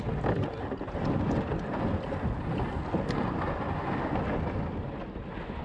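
Fast creek water rushing around a kayak, with heavy noise on the microphone.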